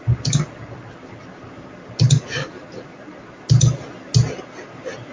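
Computer mouse clicking: about five separate sharp clicks spaced a second or two apart. The mouse is a noisy one.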